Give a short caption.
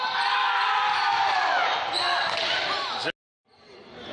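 Pickup basketball game sounds echoing in a large gym: the ball bouncing on the hardwood floor, with players' voices and sneaker noise.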